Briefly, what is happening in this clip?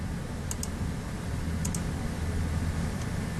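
Computer mouse clicking.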